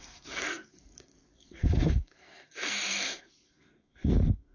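A person breathing close to the microphone: two short, loud puffs of breath hit the mic about two and a half seconds apart, with a longer, steady exhale between them.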